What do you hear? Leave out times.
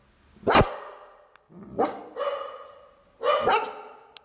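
Doberman Pinscher barking repeatedly.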